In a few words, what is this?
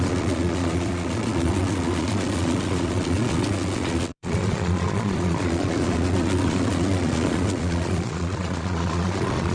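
tractor engine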